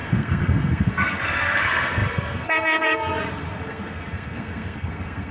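Alco WDM-3A diesel locomotive sounding its horn as it approaches: a fainter blast about one and a half seconds in, then three short, loud toots about two and a half seconds in, over the steady rumble of the oncoming train.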